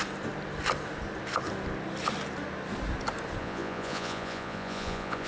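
Kitchen knife chopping spring onions on a cutting board: four sharp knocks about three-quarters of a second apart, then a few scattered lighter taps.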